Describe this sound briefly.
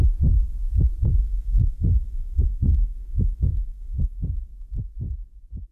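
Outro sting.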